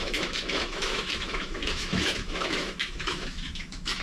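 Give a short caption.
Packaging being handled: irregular rustling, crinkling and light knocks of wrapping and foam as the scope is taken out of its box.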